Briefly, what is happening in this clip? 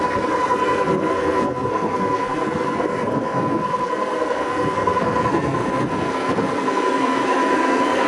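Quick Wood RO1100 brush sanding machine switched on and running with no workpiece.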